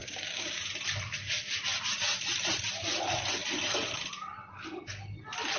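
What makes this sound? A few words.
bicycle hub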